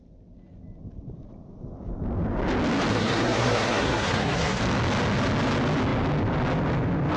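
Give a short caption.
B-1B Lancer bomber's four F101 turbofan engines passing low overhead at speed.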